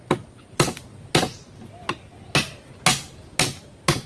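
Repeated chopping strikes of a blade into wood, about two a second, with a short pause midway.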